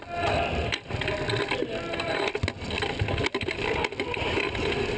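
Sport wheelchair rolling over a hardwood basketball court: a steady low rumble from the wheels, broken by several sharp knocks and clacks.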